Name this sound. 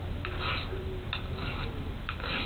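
knife sharpener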